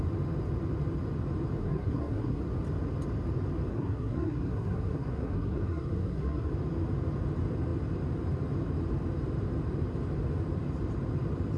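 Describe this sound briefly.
Airbus A220 cabin noise from a window seat: the steady rumble of the Pratt & Whitney PW1500G geared turbofans and airflow, with faint steady engine tones, during the landing approach.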